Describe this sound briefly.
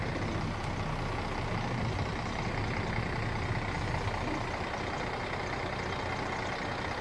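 Semi truck's diesel engine running steadily, a low, even drone throughout.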